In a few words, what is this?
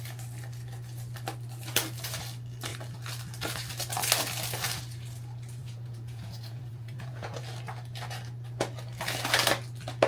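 plastic packaging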